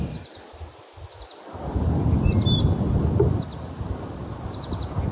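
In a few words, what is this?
birds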